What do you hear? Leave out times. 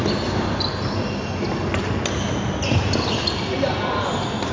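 Badminton rally in a large, echoing indoor hall: sharp racket hits on the shuttlecock and footfalls on the wooden court, with short high squeaks scattered through.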